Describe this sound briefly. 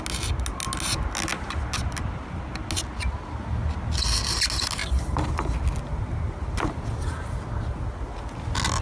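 Utility knife slicing through a sheet of leather, trimming it along the edge of a pine paddle: a series of irregular scraping cuts with short pauses between them.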